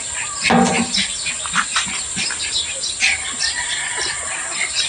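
Backyard fowl clucking and birds chirping repeatedly, with one loud sharp knock under a second in, the loudest sound, and a longer held call a little past the middle.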